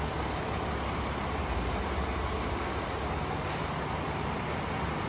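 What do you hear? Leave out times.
Fire truck's diesel engine idling, a steady low rumble.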